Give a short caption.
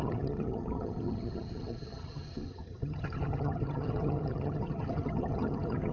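Scuba diver's regulator breathing, heard underwater through the camera housing.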